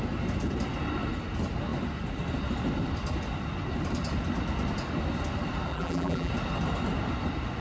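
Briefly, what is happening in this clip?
JR Tokaido Main Line local electric train running along the line, with steady wheel and rail noise and a few brief louder knocks.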